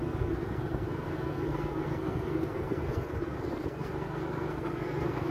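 Motorcycle engine running steadily while riding at speed, with wind on the microphone.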